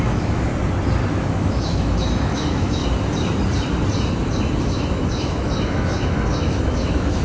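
A small bird chirping in a rapid series, about three high chirps a second, starting about one and a half seconds in, over a steady low background rumble.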